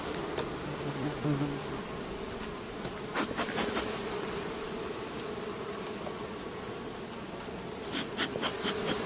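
Honeybee colony humming over its open hive, a steady drone, from a colony built up to two boxes. A few light clicks and knocks come from the hive being handled, near the start, about three and a half seconds in and again near the end.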